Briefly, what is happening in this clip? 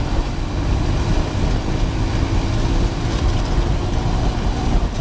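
Romet ADV 150 motorcycle under way on a gravel track: its single-cylinder engine running at a steady cruise, the note slowly rising and falling, under loud wind and road rush.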